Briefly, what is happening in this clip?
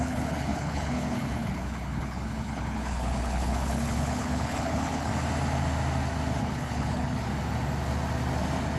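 Heavy diesel engine of earthmoving machinery working under load, its pitch rising and falling as it labours.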